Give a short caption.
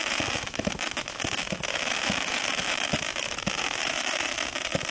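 Consumer fireworks going off, heard from about 25 metres.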